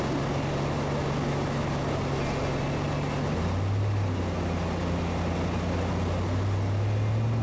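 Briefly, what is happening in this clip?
Car interior noise while driving on a snow-covered road.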